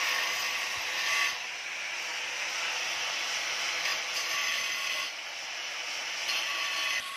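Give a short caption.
Angle grinder cutting into a terracotta clay flower pot.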